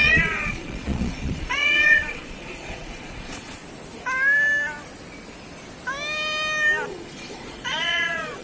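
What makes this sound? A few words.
cat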